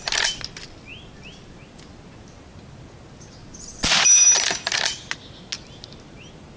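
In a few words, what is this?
rifle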